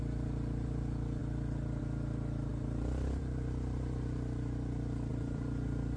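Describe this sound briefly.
Hisun Tactic 550 ATV's single-cylinder four-stroke engine pulling the quad along a gravel track, its CVT fitted with heavier 21 g variator rollers.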